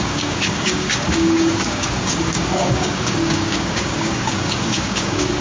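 Pump-mist bottle of e.l.f. makeup setting spray pressed rapidly over the face: a run of short, faint spritzes, about four or five a second.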